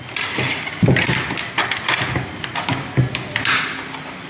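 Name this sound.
footsteps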